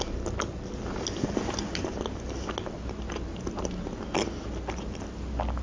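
Close-miked chewing of a mouthful of sausage, with many short wet mouth clicks and smacks throughout.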